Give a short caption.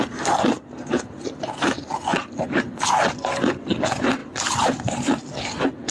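Chunks of soft freezer frost crunching right at a small earphone microphone, in rapid, irregular crunches without let-up.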